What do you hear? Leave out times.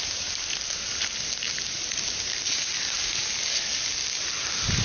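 Diced onion and green pepper sizzling steadily in a cast-iron skillet over a campfire.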